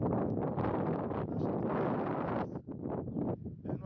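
Loud, steady wind noise buffeting a phone's microphone, with a brief dip near three seconds.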